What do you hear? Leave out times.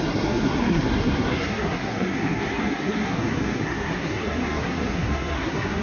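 Ocean surf breaking and washing up a sandy beach: a steady, low rumbling wash with no distinct single wave crashes.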